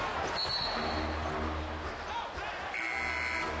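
NBA arena crowd noise on a game broadcast. A short, high referee's whistle sounds about half a second in, and near the end the arena horn (buzzer) blares for under a second.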